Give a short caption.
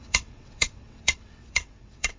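Hand hammer forging red-hot steel on an anvil.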